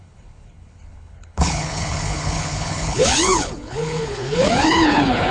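FPV freestyle quadcopter's brushless motors and propellers, cutting in suddenly about one and a half seconds in with a steady whine. The whine then rises and falls in pitch twice as the throttle is worked.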